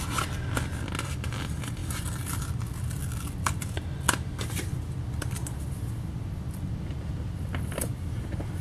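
A paper sticker being peeled from its sticker sheet and backing: soft crackling and tearing of paper, with a few sharp ticks, the loudest about four seconds in, over a steady low hum.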